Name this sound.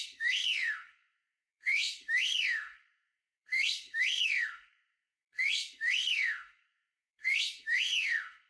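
whistling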